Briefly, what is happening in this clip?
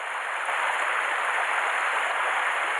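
Mountain stream rushing over rocks and small cascades.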